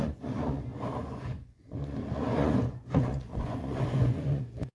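Muffled rubbing and scraping handling noise on the microphone, coming in several uneven surges, that cuts off abruptly near the end.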